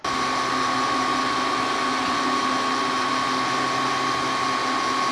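MakerGear M2 3D printer running mid-print: a steady whir from the print head's cooling fan with a constant whine from its motors, starting abruptly just after the beginning.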